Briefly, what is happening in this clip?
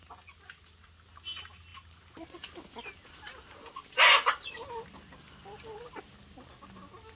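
A flock of hens with a rooster clucking intermittently while they feed, with scattered short calls and sharp clicks.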